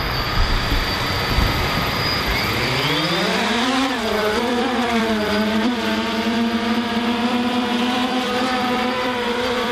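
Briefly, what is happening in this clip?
Thunder Tiger Ghost+ quadcopter's four motors and 11-inch propellers spinning up.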